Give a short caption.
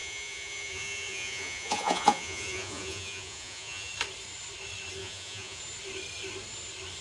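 A few sharp taps over a steady high-pitched whine that steps between pitches.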